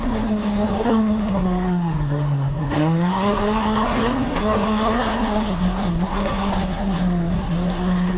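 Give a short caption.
Rally car engine heard from inside the cabin, revving hard and changing up and down through the gears at stage pace.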